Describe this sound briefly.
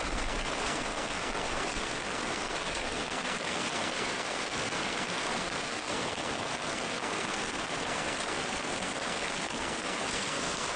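Wind-driven hail mixed with rain hitting concrete pavement and parked cars, a steady, dense hiss of impacts.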